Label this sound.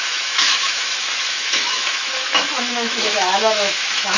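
frying meat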